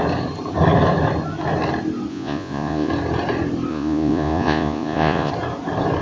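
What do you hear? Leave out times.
Soft rough scraping and rubbing of a metal palette knife spreading whipped cream over a cake.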